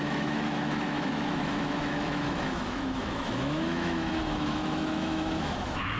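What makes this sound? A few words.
go kart engine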